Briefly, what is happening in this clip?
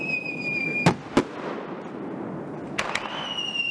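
Fireworks display: a rapid, irregular series of sharp bangs from bursting shells over a steady crackling rumble.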